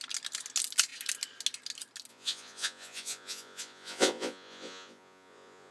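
Crinkling and clicking of a plastic-and-foil blister pack of vape coils being handled, with a sharper knock about four seconds in; the clicking stops about five seconds in.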